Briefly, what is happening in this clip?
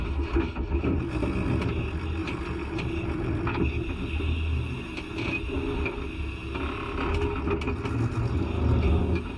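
Off-road vehicle engine running hard on a rocky hill climb, its level rising and falling with the throttle.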